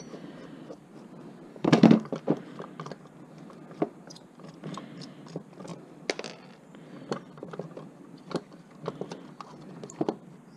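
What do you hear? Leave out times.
Small pieces of metal scrap, electrical receptacles and screws, clinking and clattering irregularly as they are handled and sorted by hand.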